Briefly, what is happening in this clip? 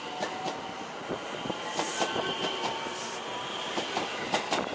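JR West 223 series electric train pulling away from the platform: the traction motor whine rises slowly in pitch as it accelerates, with the wheels clacking over rail joints as the cars roll past.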